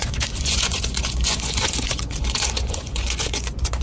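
A trading-card pack's foil wrapper crinkling and tearing in the hands as the pack is opened: a dense, irregular crackle.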